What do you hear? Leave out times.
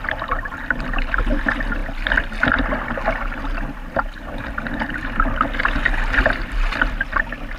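Choppy sea water splashing and sloshing against the hull of a sea kayak under way, in uneven surges.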